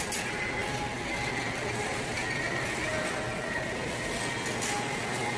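Steady background din of a large store interior, with faint wavering tones in it and a couple of light clicks, one at the start and one about five seconds in.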